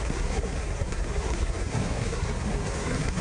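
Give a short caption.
Bass boat's outboard motor running steadily at speed, under a heavy low rumble of wind on the microphone.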